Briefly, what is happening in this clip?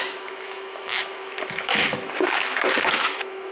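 Zipper on a zippered Bible cover being pulled open in several short zipping strokes, with a faint steady hum underneath.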